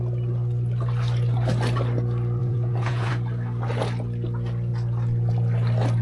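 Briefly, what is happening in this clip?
Small sea waves lapping and splashing irregularly against shore rocks.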